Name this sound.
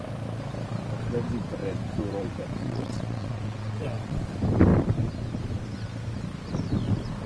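jet aircraft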